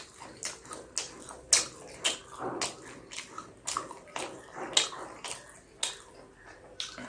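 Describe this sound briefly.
Close-up wet chewing and lip-smacking while eating soft steamed chicken momos, heard as many short, irregular mouth clicks.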